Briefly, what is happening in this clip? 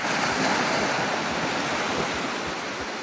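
Small sea waves breaking on a sandy beach.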